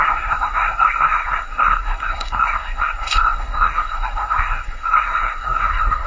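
A large flock of snow geese calling, a constant chatter of many overlapping high honks. A sharp click sounds about three seconds in.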